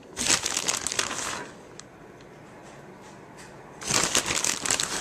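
Plastic shredded-cheese bag crinkling as a hand reaches into it and shakes cheese out, in two bursts: one near the start and one about four seconds in.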